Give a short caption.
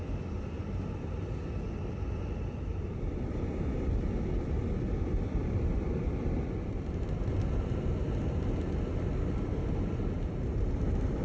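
Steady road and tyre noise inside a moving car, a low rumble.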